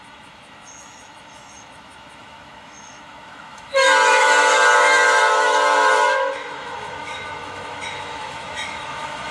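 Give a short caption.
Norfolk Southern diesel locomotive's air horn sounding its chord in the grade-crossing pattern: two long blasts, a short one and a long one.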